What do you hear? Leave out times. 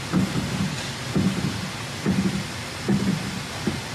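Heidelberg MOVP offset printing press turning over slowly.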